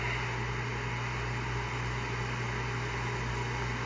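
A steady low hum with an even hiss over it, like a fan or air conditioner running, without change.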